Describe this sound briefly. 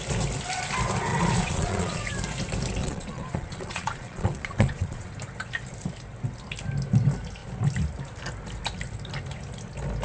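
Water running from a sink tap over hands being washed, with splashing and small knocks against the basin. A rooster crows in the background a few times.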